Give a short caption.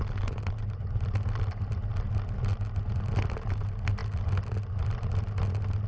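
Bicycle riding over a rough gravel track, heard from a camera mounted on the rider or bike: a steady low rumble with frequent sharp clatters and knocks as the bike jolts over stones.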